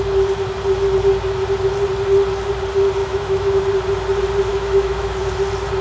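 A single steady tone held without change, a sustained drone in the soundtrack.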